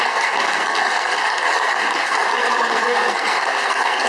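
Audience applauding in a large hall, a steady dense patter of clapping.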